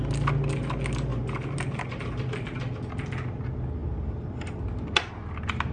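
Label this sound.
keyboard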